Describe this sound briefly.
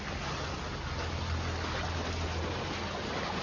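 Steady wash of sea and wind noise at the shore.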